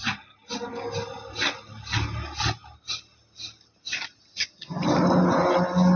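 A small hand-held tool scraping and rubbing grout into a crack in a concrete floor: about ten short rasping strokes, then a louder, longer rasping noise with a low hum under it for about a second and a half near the end.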